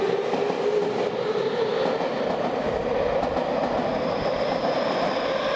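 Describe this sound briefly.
Tokyu 5050-series subway train accelerating out of an underground station: its traction motor whine climbs steadily in pitch, over clattering wheels.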